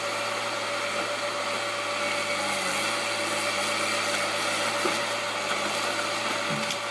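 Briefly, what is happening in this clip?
Diesel engine and hydraulics of a tracked TimberPro TN725-B harvester running steadily under load as its head handles logs, with a constant high whine.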